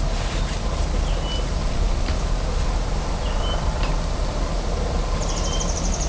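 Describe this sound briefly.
Outdoor ambience of birds chirping.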